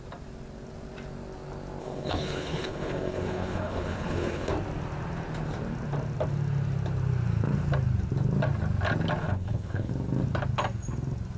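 A cordless drill briefly whirs, driving out a screw from a washing machine's plastic top panel, about two and a half seconds in. Then come scattered clicks and knocks of the plastic panel being worked loose, over a steady low hum.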